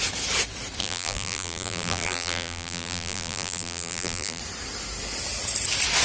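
Rustling and scattered light clicks of handling, as a hand brushes the plastic trim under a car's dashboard and the phone moves.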